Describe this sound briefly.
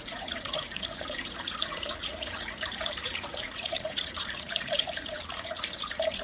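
Aquarium water trickling and bubbling steadily, with many small drips and splashes.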